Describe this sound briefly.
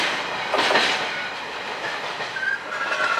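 Freight train wagons rolling past at close range: a steady rumble with the wheels clicking rapidly over the rail joints.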